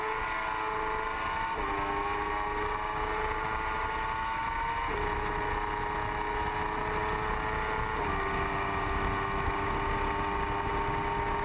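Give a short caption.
Sport motorcycle engine heard from a camera mounted on the bike at speed.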